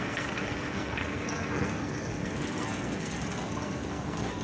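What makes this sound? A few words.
vehicle engine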